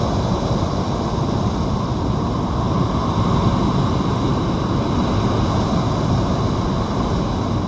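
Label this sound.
ambient noise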